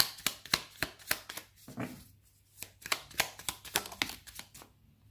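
A deck of oracle cards being shuffled by hand, a quick run of crisp card clicks and slaps, several a second, that stops about four seconds in.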